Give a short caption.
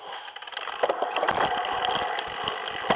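Mountain bike rolling on a dirt trail: tyre and drivetrain rattle with many sharp clicks and knocks under rumbling wind buffeting on the helmet camera.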